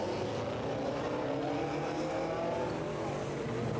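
A modified car's engine and exhaust running loudly, its note climbing as it accelerates.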